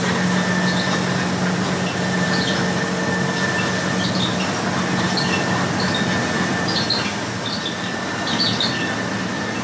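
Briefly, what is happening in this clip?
LDPE extrusion lamination line running, a steady, loud machine hum with several constant tones over a dense mechanical noise.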